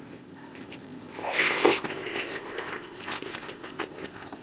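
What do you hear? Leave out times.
A person eating close to the microphone: steady chewing with many small mouth clicks and smacks.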